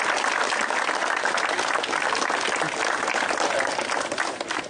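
A crowd of young people applauding, many hands clapping at once, dying away near the end.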